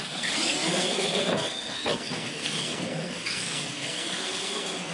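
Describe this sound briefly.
Electric R/C monster trucks racing on concrete: the motors and gears give a rising whine as they accelerate, over tyre noise.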